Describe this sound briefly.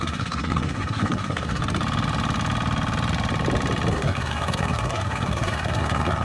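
Two-wheel walking tractor's single-cylinder diesel engine running steadily with a fast, even beat, working under load as it hauls a trailer of rice sacks through mud.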